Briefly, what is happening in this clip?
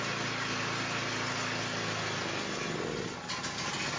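Portable generator's gasoline engine being pull-started: a few short cranking bursts.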